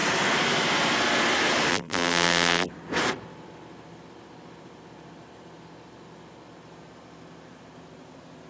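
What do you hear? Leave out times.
Large Champion Advantage two-stage reciprocating air compressor running loudly and steadily.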